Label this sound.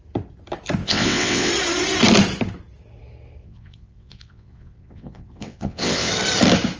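power driver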